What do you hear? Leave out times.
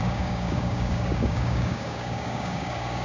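Ditch Witch SK752 mini skid steer engine running steadily while the machine is driven and its bucket is worked.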